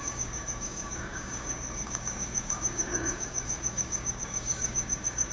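A cricket chirping faintly and steadily in a rapid, even pulse of about eight chirps a second, over a low background hum.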